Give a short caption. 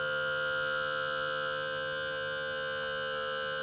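Outboard motor's electric power trim-and-tilt unit running, a loud, steady whine of several fixed tones, as it tilts the leg and propeller up.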